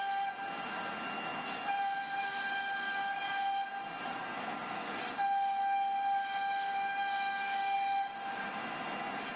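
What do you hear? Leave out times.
CNC router spindle whining with a steady high pitch while its bit carves a wooden board.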